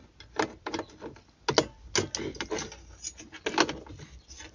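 Sheet-metal radio mounting frame being forced into the car dashboard's radio slot: irregular metallic clicks, knocks and scrapes against the plastic, a tight fit.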